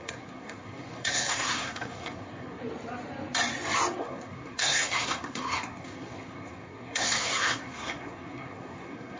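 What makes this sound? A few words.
spatula stirring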